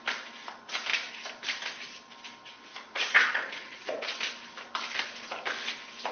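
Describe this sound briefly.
Oracle cards being handled and shuffled: a run of irregular card rustles and flicks, a few clustered and some louder than others.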